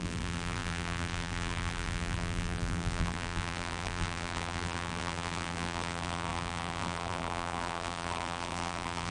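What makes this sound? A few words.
volcano eruption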